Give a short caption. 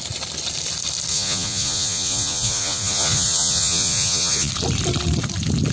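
Masala-coated fish slices shallow-frying in oil in an earthenware pan, a steady high sizzle.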